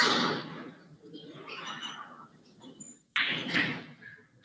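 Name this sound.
pool balls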